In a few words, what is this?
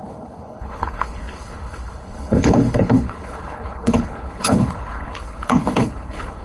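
tools set down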